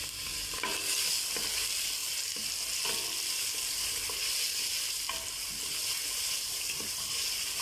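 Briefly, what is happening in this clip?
Diced onion sizzling in hot olive oil in a stainless steel pot, the hiss starting suddenly as it is tipped in. A silicone spatula stirs it, knocking and scraping against the pot now and then.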